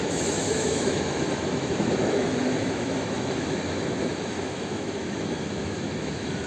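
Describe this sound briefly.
Passenger coaches of an arriving express train, hauled by a Siemens Vectron electric locomotive, rolling past while slowing into the station: a steady rumble and rattle of wheels on the rails that gradually gets quieter.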